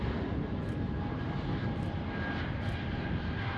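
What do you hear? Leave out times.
Bombardier CS100 airliner's Pratt & Whitney PW1500G geared turbofans spooling up for takeoff.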